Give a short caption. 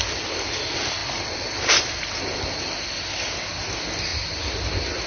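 Steady high-pitched chirring of insects, with a few soft clicks and rustles from the cast net being gathered and handled.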